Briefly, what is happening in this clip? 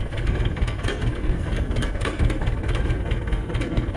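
1974 International 574 tractor's four-cylinder diesel engine running just after a cold start, idling with a rhythmic firing pulse and scattered sharp clicks.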